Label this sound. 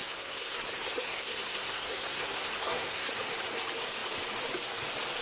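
stream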